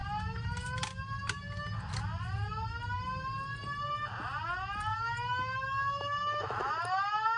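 Fire alarm speaker/strobe on a Simplex 4100ES voice evacuation system sounding the whoop evacuation tone: four rising whoops, each about two seconds long, one after another. It is the system in alarm after a manual pull station was activated for a test.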